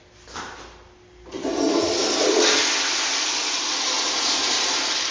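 Tankless toilet with a chrome flushometer valve flushing: a knock a little under half a second in, then a loud rush of water starts just under one and a half seconds in, holds steady and begins to fade near the end.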